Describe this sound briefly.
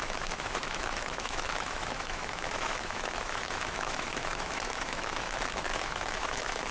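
Heavy rain falling steadily: a dense patter of countless drop clicks that swells a little now and then.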